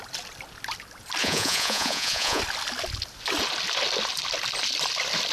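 A hooked northern pike thrashing and splashing at the water's surface. The splashing starts about one and a half seconds in and goes on with many sharp slaps, getting heavier about halfway through.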